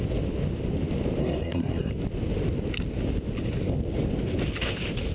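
Steady low wind rumble buffeting the action camera's microphone while skiing down a snow slope, with a single sharp click about two and a half seconds in.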